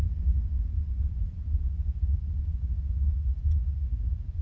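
Dodge Ram pickup's engine and exhaust running with a steady low rumble, heard from inside the cab.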